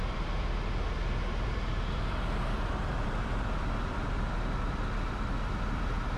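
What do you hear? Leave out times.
Tour helicopter in flight, heard from inside the cabin: a loud, steady rotor and engine noise with a deep, constant rumble.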